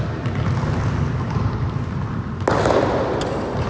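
A single sharp knock a little under two and a half seconds in, echoing in a large room, followed by a few faint ticks.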